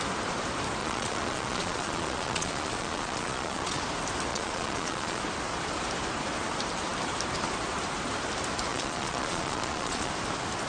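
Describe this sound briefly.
Steady rain falling on a window pane, with scattered sharp ticks of single drops.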